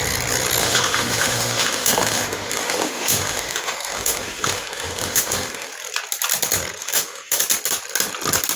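Two Beyblade spinning tops whirring on a metal stadium floor and knocking into each other. As they slow, the whir fades and the hits turn into a quick run of sharp clicks and clatters over the last few seconds.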